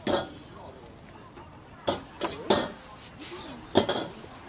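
Metal wok ladle clanking sharply against a steel wok, several separate strikes, as noodles are tossed and scooped, over a steady low sizzle.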